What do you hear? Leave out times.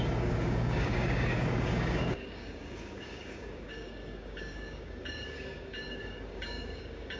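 Diesel freight locomotives' engines rumbling close by as they pass.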